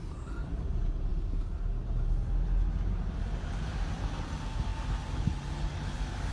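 A car or van being driven, with a steady low rumble of engine and tyres heard from inside the cabin; it grows louder about a second in.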